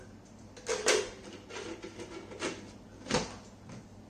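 Plastic knocks and clicks from a mixer grinder's polycarbonate juicer jar being handled, its lid and filter being fitted. The loudest knock comes about a second in, and a heavier, duller knock just before the end.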